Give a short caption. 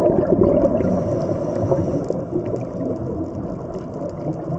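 Scuba diver breathing through a regulator underwater.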